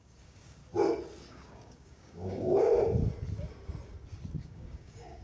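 Akita puppies barking at play: one short bark about half a second in, a louder, longer bark around two and a half seconds in, and a few short calls near the end.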